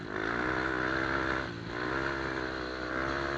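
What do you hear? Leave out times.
2003 Honda 400EX quad's single-cylinder four-stroke engine, fitted with a White Bros aftermarket exhaust, under way on a dirt trail. It revs up and eases off again and again, its pitch climbing in several pulls with short drops between them.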